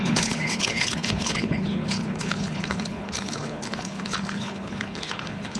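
Spoon stirring a steel bowl of iced watermelon-and-milk sharbat: irregular small clicks of ice and spoon knocking against the bowl, over a steady low hum.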